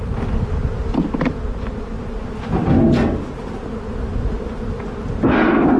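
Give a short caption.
Honeybees buzzing steadily around a Langstroth hive as its lid and inner cover are taken off, with scattered knocks and clicks.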